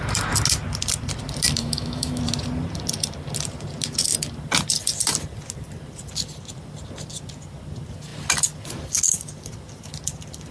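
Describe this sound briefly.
Irregular plastic clicks and snaps as the parts of an ambulance transforming robot toy are folded and clicked into place by hand, a few snaps much louder than the rest, over a faint steady low hum.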